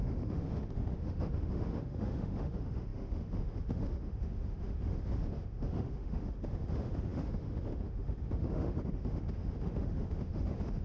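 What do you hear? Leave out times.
Steady wind rush buffeting a helmet-mounted camera's microphone on a motorcycle cruising at highway speed, with the bike's engine and tyre noise underneath.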